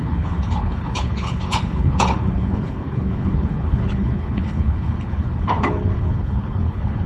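Sharp metallic clicks and knocks from the steel loading ramps of a car-hauler trailer being handled, a quick run of them a second or two in and one louder clank with a short ring near the end, over a steady low rumble.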